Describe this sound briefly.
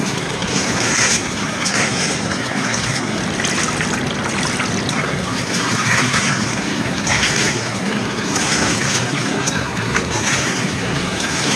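Water trickling steadily.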